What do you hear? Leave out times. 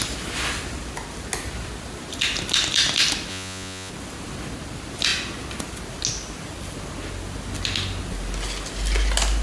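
Scattered sharp plastic clicks and snaps in small clusters, with a few soft rustles between them, as a plastic lollipop-shaped toy is pulled apart and handled.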